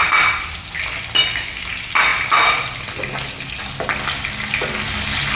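Oil sizzling steadily in a frying pan as chicken and salted pindang fish fry, with several sharp clinks and clatters of utensils against dishes and pans, the loudest about two to two and a half seconds in.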